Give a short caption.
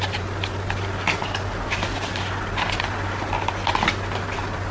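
Small paperboard box being handled and opened by hand: scattered light clicks and scrapes of card.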